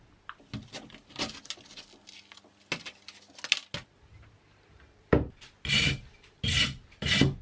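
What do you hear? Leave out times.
A toothed blade rasping across a hardened plaster foot cast. It starts as light, scattered scraping and handling of the plaster.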